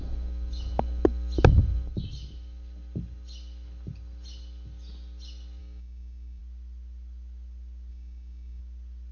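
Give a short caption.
Steady electrical mains hum on the microphone line.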